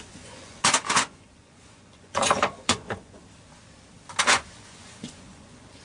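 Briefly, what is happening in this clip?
Irregular metallic clicks, knocks and clatter of a chuck key and hand tools working a lathe's three-jaw chuck as a workpiece is set and tightened in the jaws.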